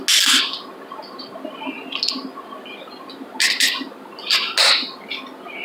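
Snow crab shell cracking and snapping as it is broken apart by hand: a string of about six sharp cracks, the loudest about four and a half seconds in.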